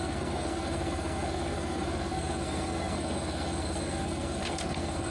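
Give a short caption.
Bosch Classixx 6 front-loading washing machine on its spin cycle, the drum spinning at high speed with a steady motor hum and whine.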